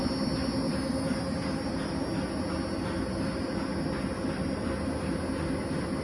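Gear-drive bench-top planetary ball mill running steadily, its ceramic jars spinning on their own axes while revolving on the turntable: a constant mechanical hum over a dense, even rattling noise.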